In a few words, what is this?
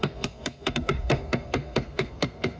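welding arc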